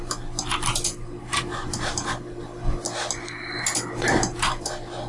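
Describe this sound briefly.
Computer keyboard keys and mouse buttons clicking in irregular clusters, with a faint steady hum underneath.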